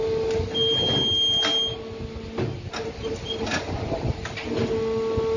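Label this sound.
injection moulding machine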